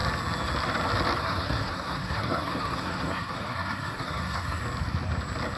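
Sunnysky 2820 brushless electric motor and APC 10x7 propeller of an RC model jet whining at low throttle as it taxis, its pitch wavering with the throttle. Wind rumbles heavily on the microphone.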